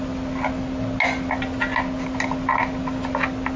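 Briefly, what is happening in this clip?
Small irregular clicks and taps of metal parts being handled as the pawl and its small spring are fitted back onto the pulley hub of a snowmobile recoil starter in its aluminium housing. A steady low hum runs underneath.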